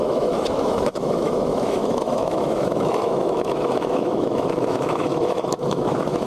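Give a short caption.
Skateboard wheels rolling steadily over rough asphalt: a continuous rumble with a few sharp clicks over cracks and grit.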